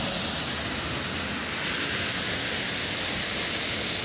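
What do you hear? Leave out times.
Diesel engine of a heavy BharatBenz container truck pulling slowly round a hairpin turn, with tyre hiss on the wet road and other traffic running.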